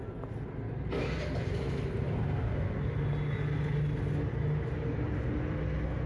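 A motor vehicle's engine running: a steady low hum, with a rush of noise that comes in sharply about a second in and holds.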